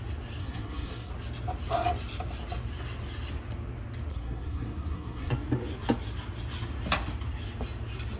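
Light clinks, knocks and scraping of a cooking utensil against a frying pan, scattered and irregular, the sharpest click about six and a half seconds in, over a steady low hum.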